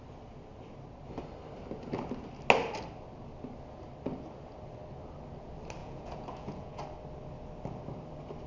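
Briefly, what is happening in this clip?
Irregular knocks, clunks and rattles of equipment being handled and moved about, some sharp.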